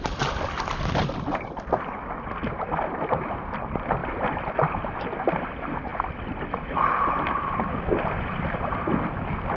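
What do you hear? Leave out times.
Water rushing and splashing against a surfski's hull, with the splashes of paddle strokes, heard from the bow.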